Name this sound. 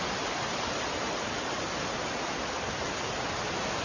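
floodwater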